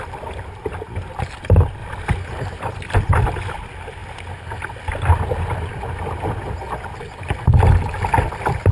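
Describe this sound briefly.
Water splashing and slapping against a kayak's hull as it runs down a river over small riffles, with irregular knocks and thumps, the loudest late on.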